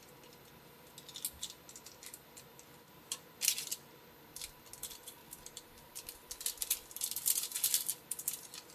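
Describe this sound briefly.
Plastic food packets crinkling and rustling as toppings are shaken into a steel pot of ramen, with scattered small clicks and taps.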